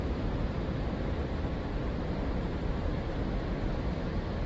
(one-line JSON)
{"title": "Wanli Dist., New Taipei City - Drainage channel", "date": "2012-06-25 17:53:00", "description": "Drainage channels of the nuclear power plant, Sony PCM D50 + Soundman OKM II", "latitude": "25.21", "longitude": "121.66", "altitude": "20", "timezone": "Asia/Taipei"}